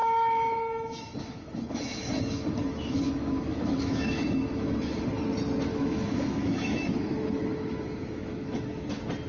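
WAP-7 electric locomotive's horn sounding one steady note for about a second as it passes, followed by its passenger coaches rolling by with a steady rumble and clatter of wheels over the rail joints.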